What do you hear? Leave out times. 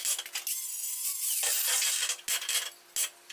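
Angle grinder cutting and grinding steel box section.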